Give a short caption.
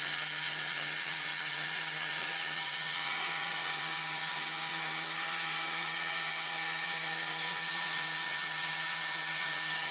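Team Infinity nitro engine of an RC monster truck being pull-started: a few short strokes of the recoil starter.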